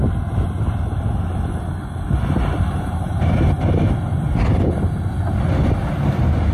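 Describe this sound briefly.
Shantui DH17 C2 bulldozer's diesel engine running steadily as the dozer pushes a pile of earth and stone.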